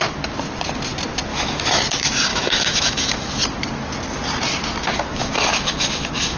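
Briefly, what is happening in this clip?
Close-miked paper sounds as a small photo print and paper strips are handled, folded, cut and torn: irregular crisp snips, crinkles and rustles.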